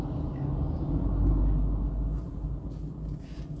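Low, steady rumble of street traffic heard from inside a car.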